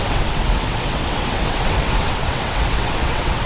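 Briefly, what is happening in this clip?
Wind buffeting the microphone: a loud, steady rushing hiss over a fluctuating low rumble.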